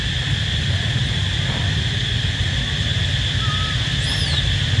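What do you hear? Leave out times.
Steady, high-pitched drone of an insect chorus, with a low rumble underneath.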